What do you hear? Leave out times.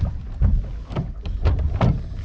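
Water trickling and splashing in a boat's livewell holding fish.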